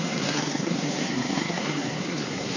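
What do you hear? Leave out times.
Motorbike engine running steadily while riding.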